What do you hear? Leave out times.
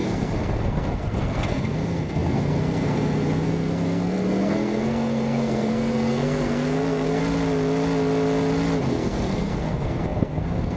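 Super stock dirt-track race car's engine, heard from inside the cockpit, running hard at racing speed.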